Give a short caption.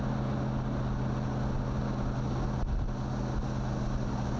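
A box-body Chevy Caprice's stock small-block V8 heard from inside the cabin while cruising, a steady engine drone over road noise.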